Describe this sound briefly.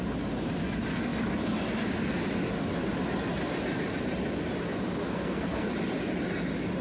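Freight cars of a BNSF mixed freight train rolling past at speed: the steady, loud noise of steel wheels running on the rails.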